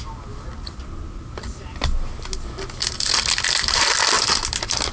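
Foil trading-card pack wrapper being torn open and crinkled in the hands, a dense crackling burst for about two seconds near the end, after a few light taps.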